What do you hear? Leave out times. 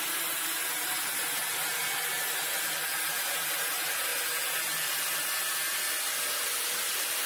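Angle grinder running continuously against the sheet-steel door of a 1929 Ford Model A, grinding the metal and throwing sparks. It is a steady, hissing grind with no let-up.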